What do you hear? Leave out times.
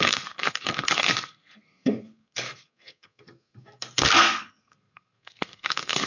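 Blue shipping tape being peeled off a new refrigerator's plastic door bins, with irregular sharp clicks, short rips and knocks from the plastic being handled.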